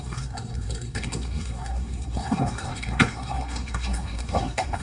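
Spoon stirring tamarind juice in a glass mixing bowl: liquid swishing with irregular light clicks of the spoon against the glass, one sharper click about three seconds in.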